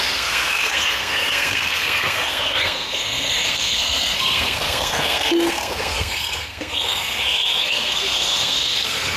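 Several 1/8-scale electric off-road buggies racing, their brushless motors whining in high pitch sweeps that rise and fall as the drivers work the throttle.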